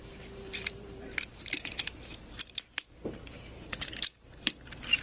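Hands handling small toy train engines on carpet: scattered light clicks, knocks and rubbing as the toys are picked up and moved.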